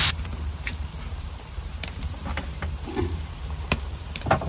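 Steam hissing loudly off the hot wok cuts off abruptly just after the start. After that come faint, scattered sharp pops and ticks from chicken boiling in a wok over a crackling wood fire.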